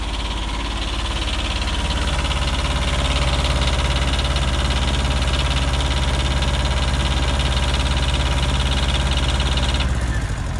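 Diesel generator engine running steadily, then beginning to die near the end as its stop lever is pushed up by hand to choke it off, because the key switch fails to stop it.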